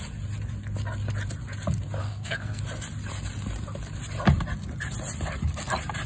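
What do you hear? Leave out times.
Golden retriever puppies play-wrestling, with small whines and yips and scuffling in the grass over a steady low hum.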